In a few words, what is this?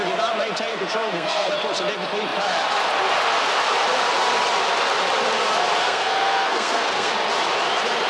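stadium crowd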